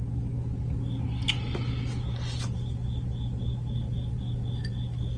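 Tarot cards being handled on a table: cards sliding and rustling about one to two seconds in, then a sharp tap and rustle of a card being picked up near the end, over a steady low hum.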